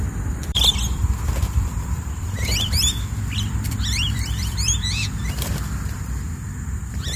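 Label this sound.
myna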